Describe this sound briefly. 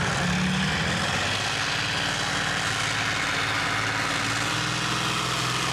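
Modified pulling tractor's engine at full throttle dragging a weight-transfer sled.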